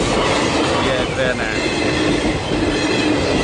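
Passenger train coaches rolling past close by, a loud, steady rumble of wheels on the rails.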